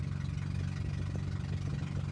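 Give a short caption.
A wooden motorboat's engine running steadily while under way.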